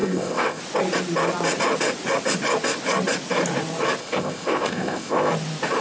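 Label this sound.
marker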